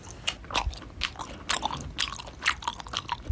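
Close-up mouth sounds of a person chewing a diet gummy jelly, with sharp chewing clicks about twice a second.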